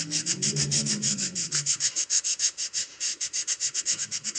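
Coloured pencil scratching back and forth on paper in rapid, even hatching strokes, several a second.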